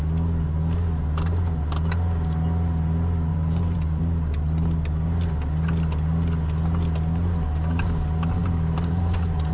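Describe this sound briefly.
Mitsubishi Triton 4WD's engine droning steadily, heard from inside the cab, with scattered clicks and rattles from the cabin as the vehicle jolts over a rutted sand track.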